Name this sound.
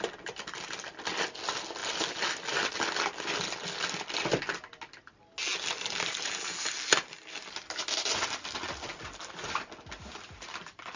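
foil wrapper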